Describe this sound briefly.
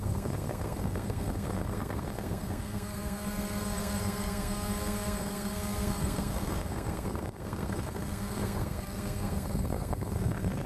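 Small camera drone's propellers and motors humming steadily in flight, with a thin high whine throughout.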